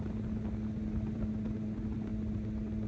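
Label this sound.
truck engine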